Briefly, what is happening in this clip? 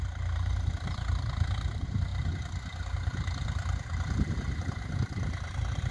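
A VST Viraaj XT 9045 DI tractor's 45 HP diesel engine running steadily while pulling a tillage implement through the soil.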